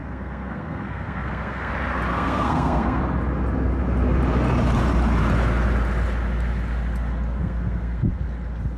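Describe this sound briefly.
Motor vehicles passing close by on a highway one after another.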